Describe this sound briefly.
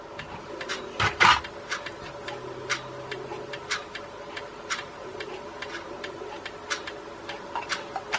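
Steady, regular faint ticking throughout.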